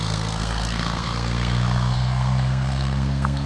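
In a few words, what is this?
vehicle engine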